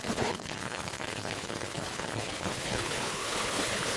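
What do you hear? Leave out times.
Loud, steady hiss like static or rushing noise.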